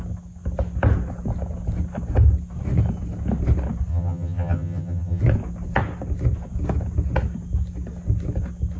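Irregular small clicks and knocks of a metal hand tool and small bolt against a hard plastic case, as a bolt is started into a freshly drilled mounting hole; the sharpest knocks come about a second in and just after two seconds.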